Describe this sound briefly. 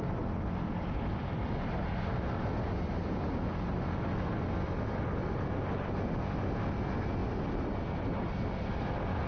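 Yamaha MT-15's single-cylinder engine running while the motorcycle is ridden, heard from the rider's seat.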